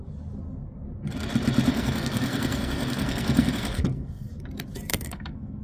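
Sewing machine running for about three seconds as it stitches a seam in a pieced quilt block, then stopping. A few sharp clicks follow.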